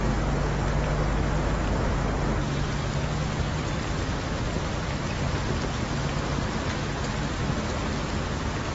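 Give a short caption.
Steady rain falling, an even hiss, with a low steady hum underneath.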